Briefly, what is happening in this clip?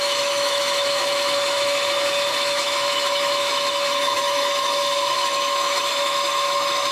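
Vertical bandsaw running, its blade cutting through a sheet of steel. The sound is steady and loud, with a constant pitched whine over the cutting noise.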